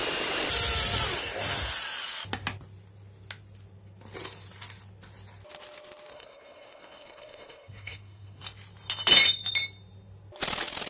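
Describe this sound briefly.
Short lengths of steel square tubing clinking and knocking as they are handled and set down on a concrete floor, in scattered clusters of sharp metallic taps.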